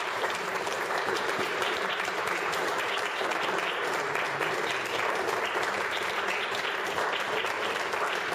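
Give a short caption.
Audience applauding, a dense, steady clapping held at an even level throughout.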